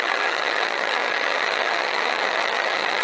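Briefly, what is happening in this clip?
H5 series Shinkansen train pulling out from a station platform as it picks up speed.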